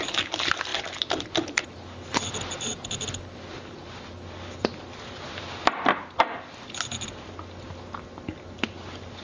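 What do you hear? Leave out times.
Wire whisk beating wet cake batter in a glass mixing bowl: a fast, steady run of clicks and scrapes against the glass.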